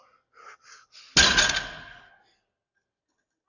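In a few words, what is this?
breathing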